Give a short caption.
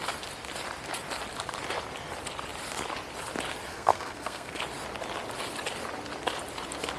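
Footsteps walking along a dirt forest trail strewn with dry leaves, a steady run of faint crackles with a few sharper clicks.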